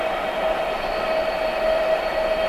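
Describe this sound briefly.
Wagons of a long iron-ore freight train rolling steadily on the track, with a steady high-pitched tone sounding over the rolling noise.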